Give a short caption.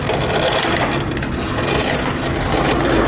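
Gear mechanism and wheels of a vintage Ideal 'Robert the Robot' toy robot clattering and whirring as it is driven through its cable remote, with many small clicks and louder stretches as it moves and turns.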